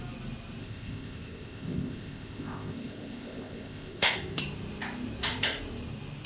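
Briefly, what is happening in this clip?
Carrom shot.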